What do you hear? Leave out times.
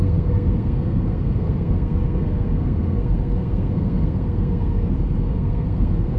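Steady airliner cabin noise in flight: turbofan engine and airflow rumble with a constant mid-pitched hum running through it, as the jet descends on approach.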